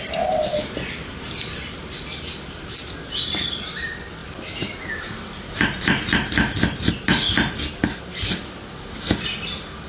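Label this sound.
cleaver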